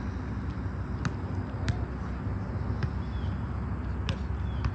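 Sharp smacks of a volleyball being hit or bounced, three louder ones with the loudest about four seconds in and a few fainter ones between, over a steady low hum.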